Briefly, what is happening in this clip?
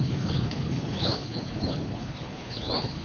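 A bird calling repeatedly.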